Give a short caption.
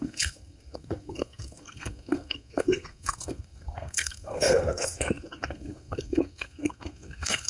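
Close-miked mouth sounds of a person chewing and crunching food, irregular, with a few louder crunching spells. The food is braised kimchi with pork ribs, the kimchi left crisp.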